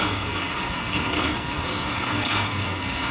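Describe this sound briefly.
Glass marbles rolling along the steel wire rails of a marble run.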